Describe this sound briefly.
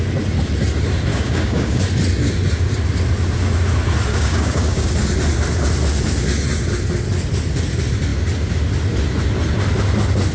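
Union Pacific freight train's covered hopper cars rolling past at speed: a steady, loud rumble of steel wheels on the rails, with a running clickety-clack of wheels passing over rail joints.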